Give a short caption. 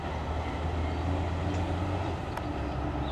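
Heavy diesel engines of a Caterpillar articulated dump truck and a water tanker truck running close by, the low engine note stepping up and down as the dump body is worked.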